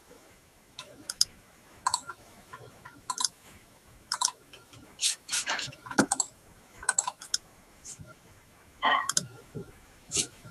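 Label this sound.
clicks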